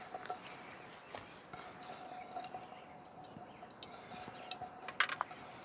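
Light clinks and taps of a metal frying pan being handled and tilted by hand, with a few sharper clicks past the middle.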